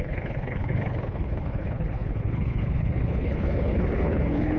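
KTM Duke motorcycle engine running under way, with the engine note rising in pitch near the end as it accelerates.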